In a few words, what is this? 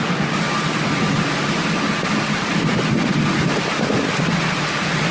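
rain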